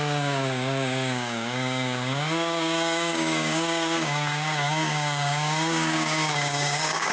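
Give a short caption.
Chainsaw cutting through a basswood trunk.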